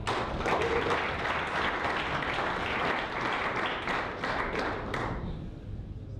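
Audience applauding at the end of a talk, a dense patter of many hands for about five seconds that then dies away.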